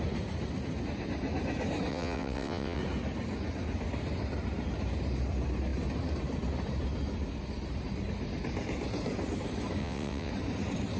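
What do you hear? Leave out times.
Freight cars of a passing train rolling by close: a steady rumble of steel wheels on rail with clickety-clack over the rail joints, rising and easing slightly as the cars go past.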